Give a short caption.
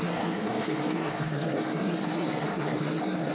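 Coal briquetting plant machinery running.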